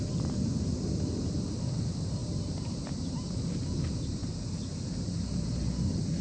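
A steady, high-pitched insect drone over a low rumble, with a few faint ticks.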